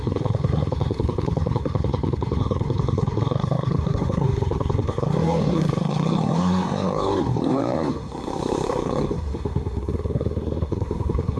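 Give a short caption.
Enduro dirt bike engine working hard up a steep slope.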